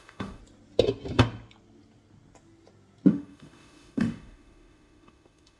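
About five short puffs of breath blown out through pursed lips while eating a piece of potato, each one a quick thump on the microphone, the loudest about halfway through.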